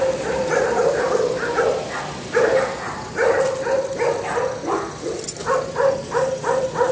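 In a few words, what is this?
dog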